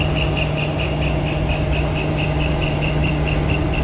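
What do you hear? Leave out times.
A steady low hum like a distant engine running, under outdoor ambience.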